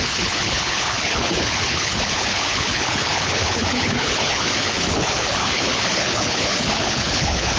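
Artificial waterfall pouring down a rock face into a pool, heard close up as a steady, even rush of falling water.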